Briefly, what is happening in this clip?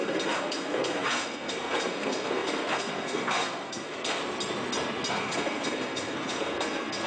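Freight train of loaded flatcars rolling past, steel wheels clattering over the rails and the grade crossing.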